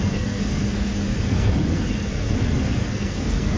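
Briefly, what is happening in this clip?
Four-post hydraulic shaker rig working a pickup truck: a heavy, noisy rumble with a steady hum.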